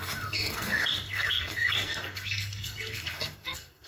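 Zebra finches in a cage giving short chirping calls, about two a second, several birds overlapping.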